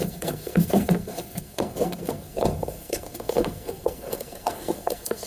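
Irregular plastic clicks, knocks and scrapes as a tumble dryer's plastic pump-and-float housing is worked loose by hand and pulled out past the cabinet frame.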